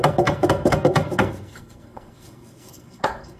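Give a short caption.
Mallet blows on a rusted Caterpillar D4 steering clutch linkage, knocking a frozen part loose. It opens with a quick run of metallic knocks that ring, pauses.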